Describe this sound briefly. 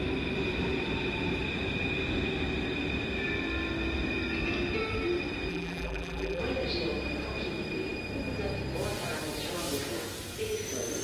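Paris Métro train pulling into an underground station.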